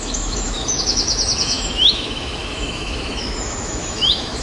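Birds chirping outside: a quick run of short high chirps in the first second and a half, then single rising whistled calls about two seconds in and again near the end, over a steady low background hiss.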